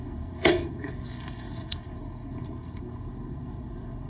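A single sharp click about two-thirds of a second in, followed by a few faint handling sounds, as the microscope's revolving nosepiece is turned to a higher-power objective lens.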